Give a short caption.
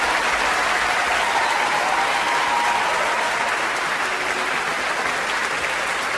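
Large concert-hall audience applauding, with cheering voices over the clapping.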